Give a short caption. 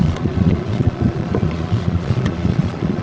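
A permanent-ink pad rubbed and dabbed over the edges of a painted chipboard box: soft scuffing with a few light clicks, over a steady hum.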